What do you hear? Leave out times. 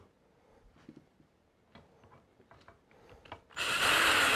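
Light metal clicks and knocks as parts are handled in a machine's screw box.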